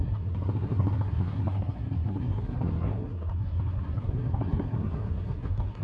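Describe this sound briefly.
Stand-up jet ski's two-stroke engine running at a steady low rumble.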